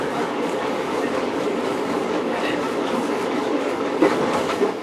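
Vintage diesel rail motor running along the track, heard from on board: a steady rumble of wheels on rail, with two sharp knocks from the wheels about four seconds in.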